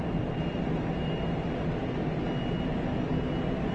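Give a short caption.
Interior running noise of a JR 373 series electric train's motor car at speed: a steady rumble of wheels on rail, with a faint whine that creeps slightly up in pitch.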